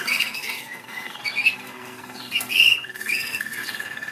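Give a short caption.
A flock of German Roller canaries singing.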